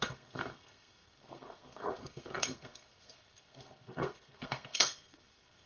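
Clear plastic pieces of a coaster holder being handled and pushed together: scattered faint clicks and short scrapes at irregular intervals.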